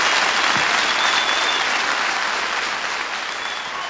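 Audience applauding, the clapping slowly fading away, with a couple of thin high whistles in it.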